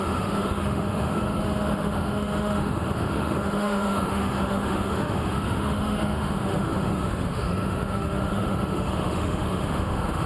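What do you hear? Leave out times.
DJI Phantom quadcopter's electric motors and propellers running, recorded by the camera on the drone itself: a loud, steady buzzing drone whose pitch wavers slightly as the aircraft flies.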